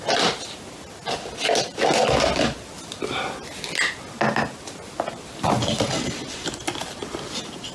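Scattered light clicks and rustles of handling as a plastic model locomotive chassis and a needle oiler are picked up and readied for oiling.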